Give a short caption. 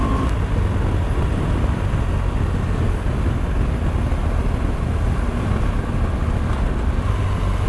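Motorcycle riding on a winding mountain road.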